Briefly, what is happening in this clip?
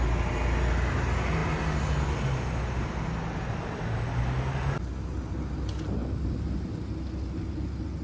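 Steady outdoor traffic noise with a low hum underneath.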